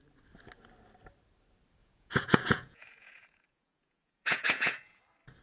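Airsoft gun firing: two short bursts of three or four sharp cracks each, about two seconds apart.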